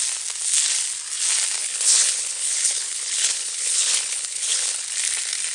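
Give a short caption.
Whole pomfret frying in hot oil in a wok.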